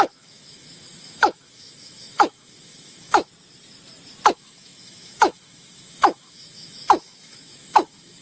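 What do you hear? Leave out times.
Watercock calling.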